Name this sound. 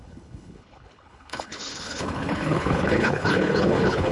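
outboard motor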